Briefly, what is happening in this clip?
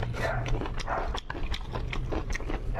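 Close-miked mouth sounds of someone eating: wet chewing and lip smacking in quick, irregular smacks.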